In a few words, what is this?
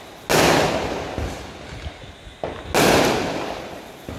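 fireworks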